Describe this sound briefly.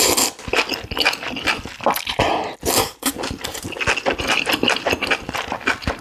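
Close-miked chewing and crunching of food in the mouth.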